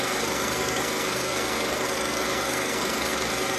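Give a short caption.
Film projector running steadily: a constant mechanical whir with a fast, even flutter from the motor and film transport.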